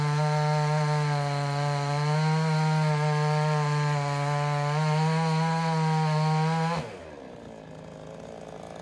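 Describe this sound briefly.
Chainsaw running at full throttle, cutting into logs, its pitch wavering slightly under load.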